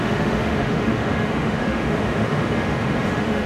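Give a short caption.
Leaf spring parabolic tapering line running.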